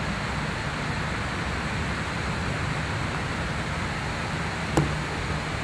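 Steady outdoor background hiss with a single sharp click about five seconds in.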